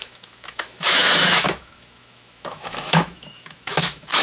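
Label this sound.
cordless drill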